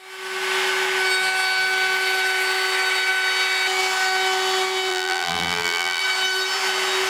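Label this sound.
router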